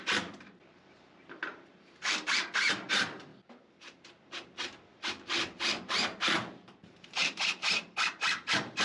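Hand-held metal cutters (tin snips) cutting sheet metal: groups of quick, scratchy snips, two or three a second, with short pauses between the groups.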